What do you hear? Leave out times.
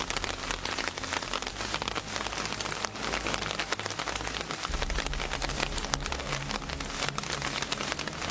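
Steady rain falling, a dense patter of individual drops ticking over an even hiss.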